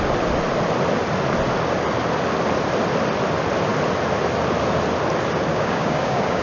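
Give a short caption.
River water rushing over shallow rocky riffles, a steady even rush.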